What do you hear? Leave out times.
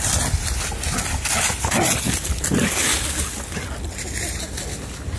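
A dog running and bounding through dry fallen leaves: irregular crunching and rustling of the leaves under its paws, with footsteps in the leaves.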